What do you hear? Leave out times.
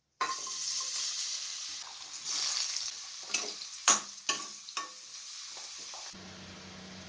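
Kitchen cooking sounds.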